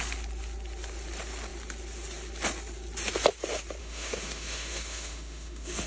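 Plastic grocery bags rustling as they are handled and set down, with scattered steps and small knocks; a louder cluster of rustles and knocks comes about two and a half to three and a half seconds in.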